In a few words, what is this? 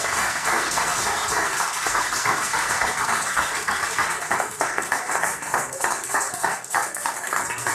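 applause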